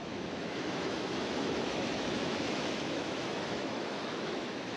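Steady rush of wind and surf, swelling to its loudest about two seconds in and easing off near the end.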